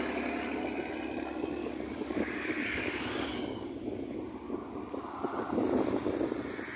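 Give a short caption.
Highway traffic passing close by.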